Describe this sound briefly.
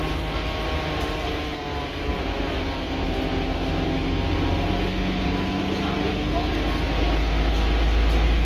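Volvo B8RLE single-deck bus heard from inside the cabin while driving: its 7.7-litre six-cylinder diesel and drivetrain give a steady low rumble, with whines that rise and fall as the bus speeds up and slows.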